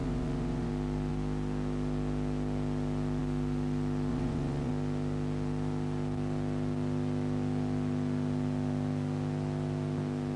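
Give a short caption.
Steady electrical hum made of several constant tones over a bed of hiss, with no other sound.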